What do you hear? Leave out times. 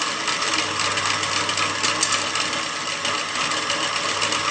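Bench drill press running, its bit fed down into a metal workpiece.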